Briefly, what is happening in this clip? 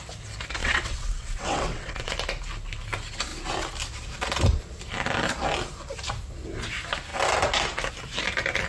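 Pages of a large hardback art book being turned by hand, several times: a papery swish and rustle as each leaf lifts and falls, with a few soft taps as pages settle.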